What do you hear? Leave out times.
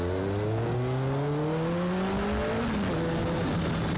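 Kawasaki ZX-6R inline-four sport-bike engine heard from on board under acceleration.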